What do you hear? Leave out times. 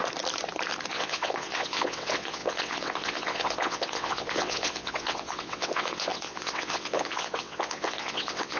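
Small water-filled squishy balls squeezed and worked in both hands close to the microphone, making a continuous dense patter of wet squelches and fine clicks.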